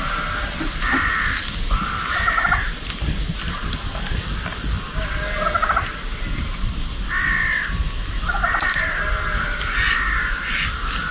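Domestic fowl calling off and on in short, faint calls, several with a falling tail. Now and then there are light clicks of pumpkin seeds and pulp being handled.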